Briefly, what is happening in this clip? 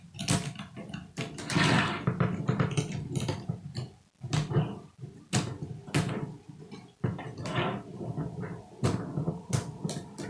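K'nex plastic rods and connectors clicking and rattling as they are snapped together by hand: many small sharp clicks at irregular intervals.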